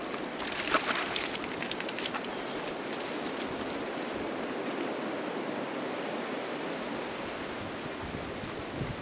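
Shallow stream running over stones: a steady rush of flowing water. A brief cluster of sharp clicks comes about a second in, and there is low buffeting on the microphone near the end.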